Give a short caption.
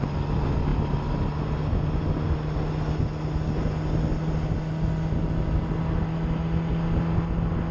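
Motorcycle engine running at a steady cruising speed, its note rising slowly, under heavy wind noise on the microphone.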